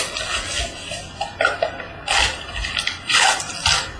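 Foil trading-card packs and cardboard boxes being handled: a run of short rustling, crinkling swishes, the loudest about two and three seconds in.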